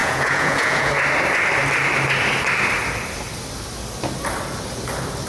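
A loud rushing noise for the first three seconds, then a few sharp ticks of a table tennis ball bouncing, as the ball is brought back into play.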